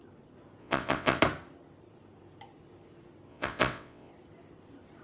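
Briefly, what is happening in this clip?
A utensil knocking and scraping against the inside of a metal can while emptying out sweetened condensed milk.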